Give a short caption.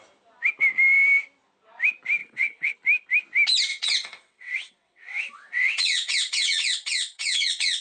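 Young Alexandrine parakeets calling in short runs of quick, wavering, whistle-like chirps, broken by brief pauses.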